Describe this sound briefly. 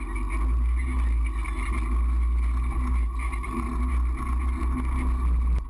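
Four-wheeler (ATV) engine running steadily as it rides along a bumpy dirt trail, with a heavy low rumble throughout.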